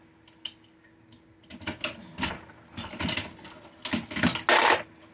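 Lee reloading press being cycled by hand while loading .38 Special rounds: a run of metallic clicks and clacks from the handle stroke and the parts working, with a louder clatter about four and a half seconds in.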